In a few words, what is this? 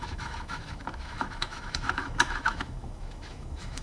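paintball gun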